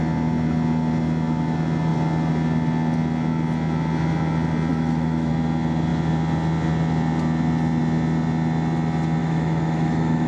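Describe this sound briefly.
Airbus A320 cabin noise in flight: the steady drone of its IAE V2500 turbofan engines and the airflow, with a low, constant hum.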